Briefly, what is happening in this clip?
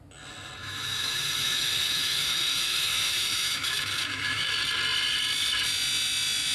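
A Quantum Fireball ST 3.5-inch hard drive being powered up: a few clicks as the power connector is pushed in.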